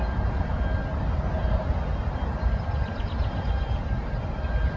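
Steady drone of a honey bee swarm in flight, over an uneven low rumble.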